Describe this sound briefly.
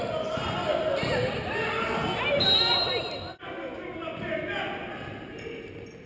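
Basketball game in a gymnasium: a ball bouncing on the hardwood court and indistinct shouts from players and spectators.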